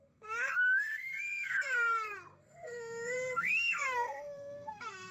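A toddler crying hard in three long wails with short breaks for breath, the second rising to a high, shrill peak. The crying is from hunger.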